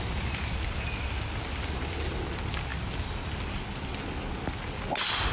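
Steady outdoor background hiss with no speech, then a single sharp, loud crack near the end.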